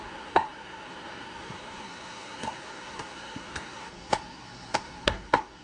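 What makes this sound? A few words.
hand tool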